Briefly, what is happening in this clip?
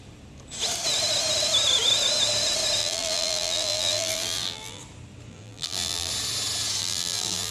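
Makita DDF489 18 V cordless drill boring a long auger bit down into a wooden block, running in three goes. First comes a brief burst.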